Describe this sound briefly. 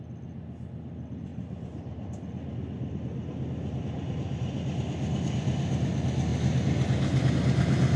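A single ALCO WDM3A diesel-electric locomotive working under full power, hauling an LHB passenger train across a concrete river bridge.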